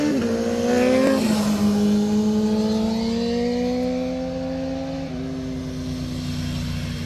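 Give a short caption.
Motorcycle engines running through tight bends, several bikes one after another, each rising in pitch as it accelerates out of the corner.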